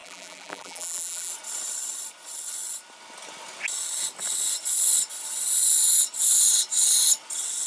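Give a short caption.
Hand-held turning tool cutting into a large ebony root spinning on a wood lathe.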